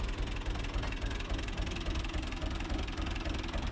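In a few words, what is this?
tractor engine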